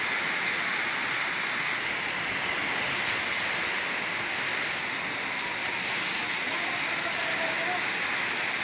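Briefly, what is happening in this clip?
Typhoon-force wind and heavy rain lashing a house, rain driving against a louvered jalousie window in a steady rush.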